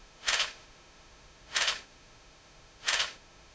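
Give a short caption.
SLR camera shutter firing single frames.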